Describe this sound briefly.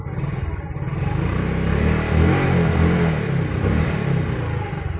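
Suzuki Smash's single-cylinder four-stroke engine running at a steady idle.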